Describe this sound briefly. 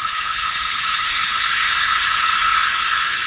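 A hissing ambience of noise, mostly high-pitched.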